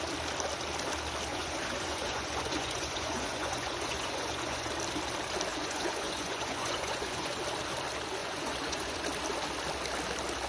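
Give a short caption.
Shallow rocky stream running and splashing over stones and small riffles, a steady rush of water.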